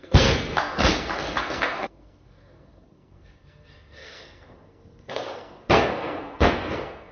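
Loaded barbell with bumper plates dropped from overhead onto a lifting platform, crashing down and bouncing several times before cutting off abruptly. A few seconds later come two more heavy thuds during the next lifter's snatch.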